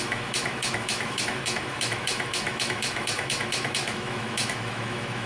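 Rapid, even clicking of the plug-in thermostat's buttons being pressed repeatedly, about four presses a second, to step the set temperature down below the room temperature. The clicking stops shortly before the end. Under it, the electric greenhouse heater's fan runs with a steady low hum.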